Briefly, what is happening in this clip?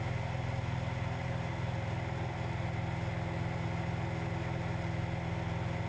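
Cessna 172's piston engine and propeller running steadily in cruise flight, heard from a camera mounted outside the cabin under the wing.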